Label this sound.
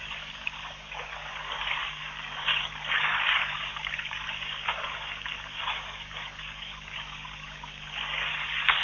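elephant splashing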